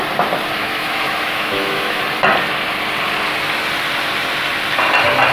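Raw chicken pieces sizzling in hot oil with onion, garlic and ginger, being sautéed and stirred with a wooden spatula. A steady frying hiss, with a sharp knock of the spatula against the pan about two and a half seconds in and a few lighter knocks a couple of seconds later.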